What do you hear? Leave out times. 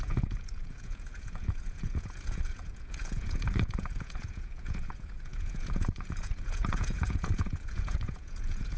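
Mountain bike rolling down a rocky trail: a steady rumble of wind and vibration on the microphone.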